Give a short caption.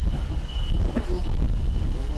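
Tracked self-propelled howitzers on the move, a heavy low rumble of engines and tracks.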